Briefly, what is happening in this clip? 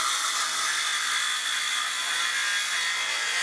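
Electric hand planer shaving a timber board in four passes, each starting with a high motor whine and winding down between passes.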